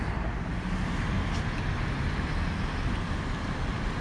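Steady rumbling background noise with no distinct events.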